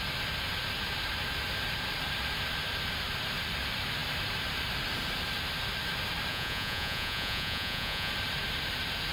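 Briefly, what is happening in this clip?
Steady rushing noise inside the cockpit of an Airbus A321neo in descent, with a faint steady high tone running through it.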